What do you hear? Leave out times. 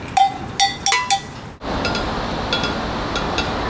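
Small metal percussion, a rack of tuned metal pieces struck with sticks in irregular, clinking strikes that ring briefly at one pitch.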